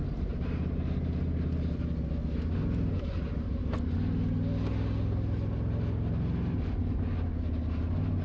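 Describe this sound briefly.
Can-Am Maverick Sport side-by-side's Rotax V-twin engine running under way.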